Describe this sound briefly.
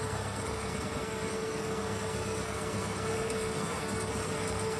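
1992 Ford 6640SLE PowerStar tractor's four-cylinder diesel engine running at a steady idle. Its speed shifts slightly a few times, dipping and rising in small steps.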